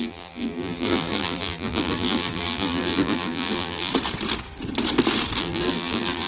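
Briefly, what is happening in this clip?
A plastic toy bubble lawn mower pushed across concrete, its hard plastic wheels and bubble mechanism clattering and rattling as it rolls.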